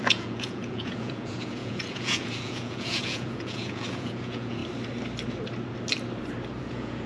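People eating: chewing, with scattered small clicks and taps of chopsticks against food containers, over a steady low hum.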